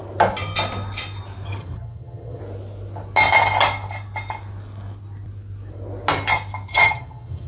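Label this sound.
utensil rack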